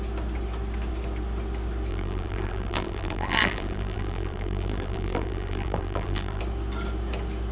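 Scattered light clicks and taps as pins are worked loose from a grandfather clock movement, at irregular moments, the clearest a little after three seconds in, over a steady low hum.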